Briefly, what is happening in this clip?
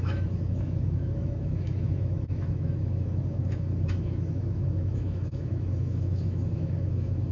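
Light clicks and taps of threaded-headset parts and a quill adapter being handled and fitted onto a bicycle fork's steerer tube.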